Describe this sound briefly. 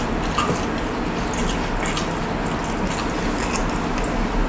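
Fork and spoon clicking and scraping against a plate as fried rice is scooped up, with soft chewing.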